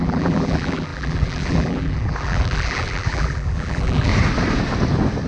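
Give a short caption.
Wind buffeting a GoPro's microphone during a fast ski descent, mixed with the hiss and scrape of skis turning on firm, tracked snow, swelling and fading with each turn.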